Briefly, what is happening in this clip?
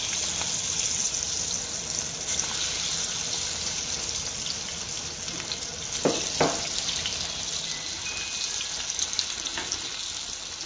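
Pakoras of moong, spinach and fenugreek batter deep-frying in oil heated on a high flame in a steel kadai.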